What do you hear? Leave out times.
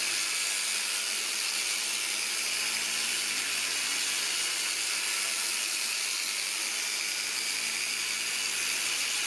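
Small handheld orbital sander-polisher switched on and running steadily with its pad pressed against a car's plastic headlight lens, giving a steady whir and hiss of the pad working the lens surface.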